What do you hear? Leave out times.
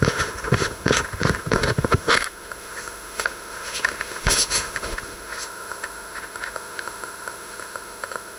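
Handling noise as the camera is picked up and moved.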